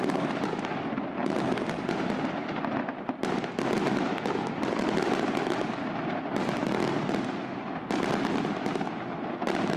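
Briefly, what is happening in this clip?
Daytime aerial fireworks going off in a dense, unbroken barrage of bangs and crackling.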